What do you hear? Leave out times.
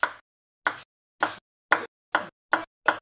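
Ping-pong ball bouncing on a table after being dropped.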